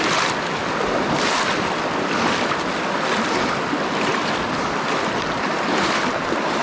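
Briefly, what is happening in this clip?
Wading through a shallow river: steady rushing, sloshing water.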